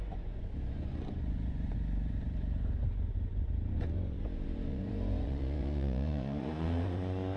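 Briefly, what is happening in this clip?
Arctic Cat Wildcat Trail side-by-side's engine heard from inside the open cab, its pitch climbing as the machine accelerates and dropping as it eases off, several times over.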